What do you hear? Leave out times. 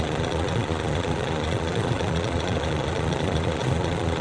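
Nissan Diesel city bus's diesel engine idling steadily, heard from the floor inside the cabin.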